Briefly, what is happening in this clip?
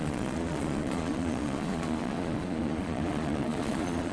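Freight train of empty autorack cars passing: a steady, loud rumble and rattle of steel wheels on the rails.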